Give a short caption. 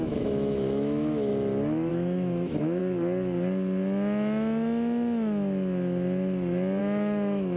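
Snowmobile engine running hard, its pitch rising and falling over and over as the throttle is worked.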